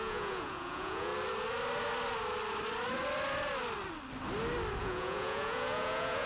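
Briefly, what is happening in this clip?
Whine of a 5-inch FPV quadcopter's four 2204 brushless motors spinning 5x4.5 props, heard close up from the onboard camera.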